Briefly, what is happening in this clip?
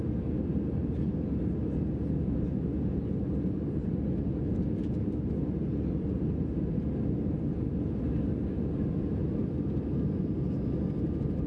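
Airbus A319 cabin noise in the climb after takeoff: a steady, low drone of the jet engines and airflow over the fuselage, without change.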